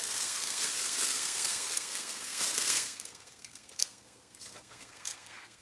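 Thin plastic shopping bag rustling and crinkling as hands rummage in it and pull out folded t-shirts. The rustling is steady for about three seconds, then drops to a few faint crinkles.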